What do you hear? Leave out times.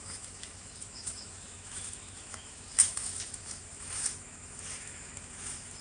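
Steady high-pitched chirring of insects, with a few sharp clicks or taps.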